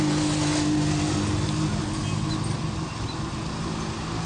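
A motor vehicle engine running close by with a steady low hum, loudest for the first two seconds and then easing off, over general street noise.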